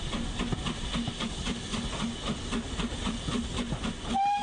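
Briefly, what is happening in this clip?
Steam-hauled passenger train heard from an open carriage window: wheels clattering over the rails with a steady running rumble.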